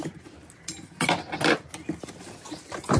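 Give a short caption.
Handling noise: a handful of separate sharp knocks and clicks, spaced unevenly, from utensils and ingredients being moved about during food preparation.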